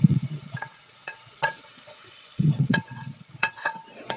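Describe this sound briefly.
Hot tadka of oil, fried onions and red chili poured from a frying pan into a pot of simmering dal and mutton, sizzling faintly as it hits the liquid in two short pours, with scattered light metal clinks of a utensil against the pan.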